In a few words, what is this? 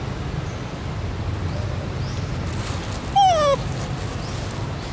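monkey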